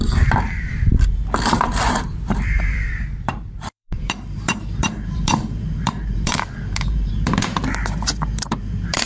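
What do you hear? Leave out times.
Steel parts of a rusty pipe cutter being taken apart by hand: irregular sharp metal clinks, clicks and knocks as the pins, feed screw and cutter wheels are worked loose and set down on concrete.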